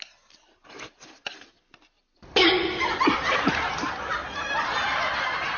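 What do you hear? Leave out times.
A few faint clicks.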